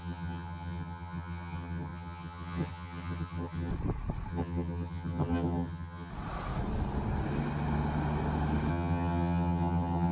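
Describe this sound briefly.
Fire engine's diesel engine running as it drives up the road, growing louder as it comes alongside and pulls to a stop.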